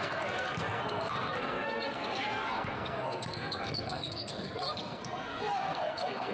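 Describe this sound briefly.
Live basketball game sound in a gym: a ball dribbling on the hardwood court with sneakers squeaking, and players and spectators calling out.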